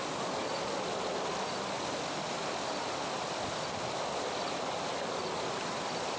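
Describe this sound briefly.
Steady distant drone of a combine harvester working a cornfield, with a faint, high, evenly repeating insect chirping running through it.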